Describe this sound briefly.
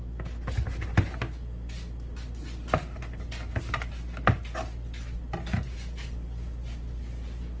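Knife slicing through a rack of smoked pork spareribs on a plastic tray.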